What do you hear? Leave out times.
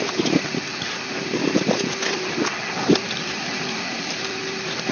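A short knock.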